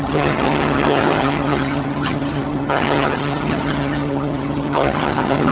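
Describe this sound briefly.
Water splashing in irregular bursts as a swimmer strokes through a swimming pool, over a steady low hum.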